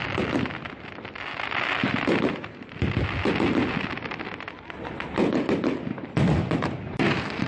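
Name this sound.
fireworks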